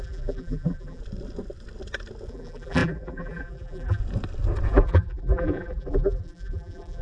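Underwater sound as heard by a camera in its housing during a dive: a low rumble of water moving around the camera, louder from about four seconds in. Scattered clicks run through it, with one sharp click about two and a half seconds in.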